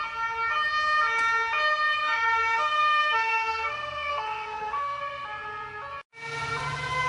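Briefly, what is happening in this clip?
Emergency vehicle two-tone sirens going past in the street, heard in three separate takes with abrupt cuts between them.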